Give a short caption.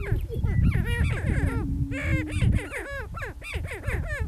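Greater prairie chickens calling on their booming ground.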